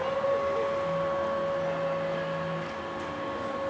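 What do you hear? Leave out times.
Whine of the machinery that drives the Concorde's droop nose.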